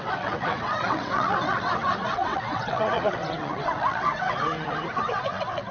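Several young men laughing and snickering together without a break; the laughter cuts off suddenly near the end.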